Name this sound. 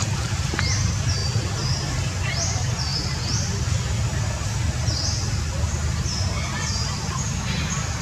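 bird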